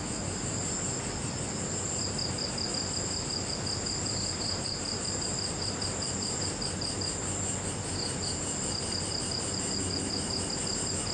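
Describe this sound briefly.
Night insects trilling: one steady high trill.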